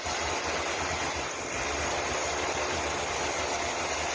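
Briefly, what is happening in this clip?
Corded electric rotary hammer drill running under load, boring through a wall with a long bit.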